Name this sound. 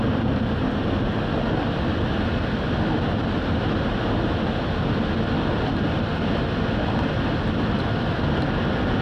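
air blower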